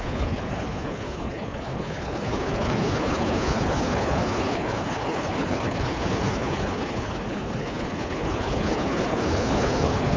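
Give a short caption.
Ocean surf washing onto a sandy beach.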